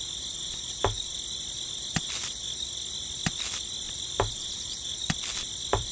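Small pieces of gravel picked up and set down by hand, knocking against one another and into a toy trailer about seven times, roughly once a second. Behind them is a steady high chirring of crickets.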